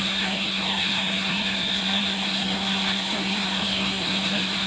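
An engine running steadily at a constant pitch, a loud even hum with a steady high hiss over it.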